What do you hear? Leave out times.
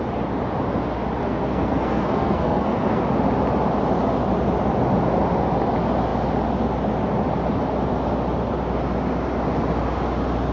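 LORAM rail grinder train approaching and reaching the camera: a rumbling run that grows.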